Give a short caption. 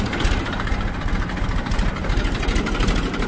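A motor or engine running steadily.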